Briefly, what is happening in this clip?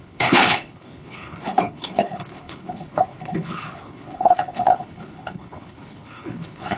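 Chickens clucking in short, repeated notes.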